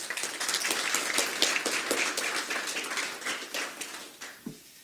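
Audience applauding, the clapping dying away after about four seconds.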